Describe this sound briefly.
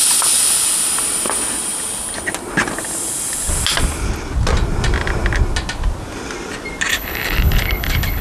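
Air hissing out of the valve of a mobility scooter's front-wheel inner tube as the tyre is deflated.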